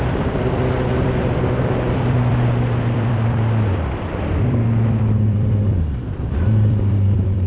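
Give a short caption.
Motorcycle engine pulling steadily through the revs. Its pitch climbs.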